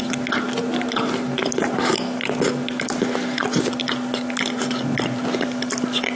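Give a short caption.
Close-up mouth sounds of a man eating spaghetti in tomato sauce: chewing and biting, with many small clicks and smacks and the fork clicking on the plate, over a steady hum.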